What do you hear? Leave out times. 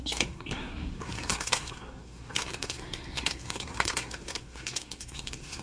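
Crinkly wrapping of a Pikmi Pops toy packet being handled and pulled open: irregular crackles and clicks throughout.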